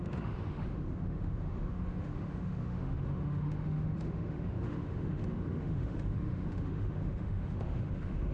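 Low, steady hum of a kayak's built-in electric trolling motor holding the boat in place, with wind on the microphone.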